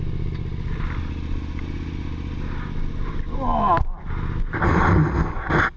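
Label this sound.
motorcycle engine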